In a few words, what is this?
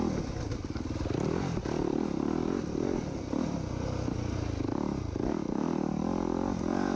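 dirt bike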